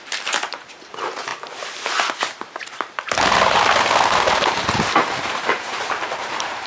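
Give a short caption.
Young quail and shamo chicks moving about on a wooden floor: scattered light taps and rustling.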